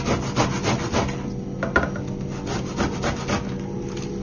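Ripe peach flesh grated by hand on a metal box grater: quick rasping strokes, about four a second, that thin out and get quieter a little under one and a half seconds in.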